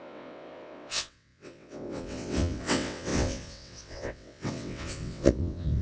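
Handling noise on a camera's microphone: rubbing, rustling and irregular knocks as the camera is moved about, with a sharp knock about five and a half seconds in. A single click comes a little after one second, followed by a brief drop-out.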